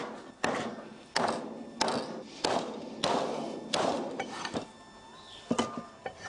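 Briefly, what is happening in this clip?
Meat cleaver chopping through lamb ribs onto a thick round wooden chopping block.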